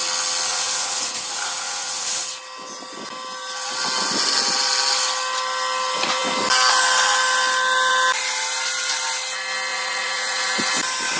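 Handheld electric jigsaw cutting through a wooden board: the motor runs with a steady whine while the blade rasps through the wood. The sound changes abruptly several times.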